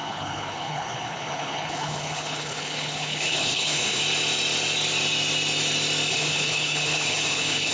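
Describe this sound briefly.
CNC wood lathe running its automatic turning cycle: a steady motor hum.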